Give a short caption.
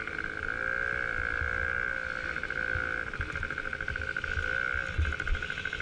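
Small youth dirt bike engine revving up and down repeatedly as it rides around the track, over a steady high whine. Low thumps and wind rumble come through the on-bike camera.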